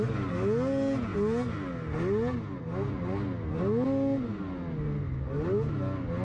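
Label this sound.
snowmobile engine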